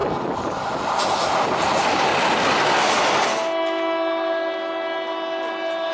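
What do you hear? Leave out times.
Indian Railways electric locomotive horns blowing long blasts over the rumble of a passing train.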